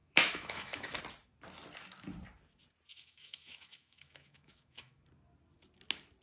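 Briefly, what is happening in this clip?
Surprise-egg wrappers and plastic toy capsules being handled and opened.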